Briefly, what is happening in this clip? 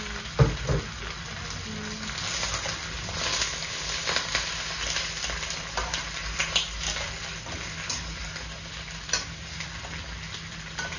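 Chinese cabbage sizzling as it is stir-fried in a hot wok over medium-high heat, with a slotted metal spatula scraping and clicking against the pan.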